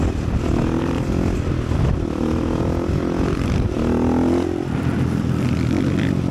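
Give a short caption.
450cc supermoto's single-cylinder engine under way, revving up and shifting through gears so that its pitch climbs and drops several times.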